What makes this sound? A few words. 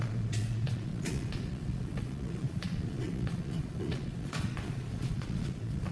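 hand tool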